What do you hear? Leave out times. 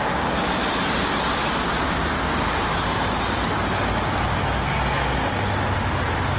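Steady traffic noise of cars passing on a busy road, mixed with the diesel engine of a crawler excavator at work.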